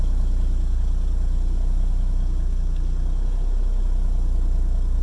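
Toyota Land Cruiser's 1HD-FTE turbo-diesel straight-six idling steadily in gear, heard from inside the cab, as the truck creeps slowly in reverse.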